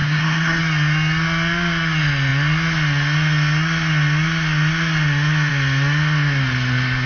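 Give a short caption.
Husqvarna 3120 two-stroke chainsaw running at high revs while cutting into a large tree trunk.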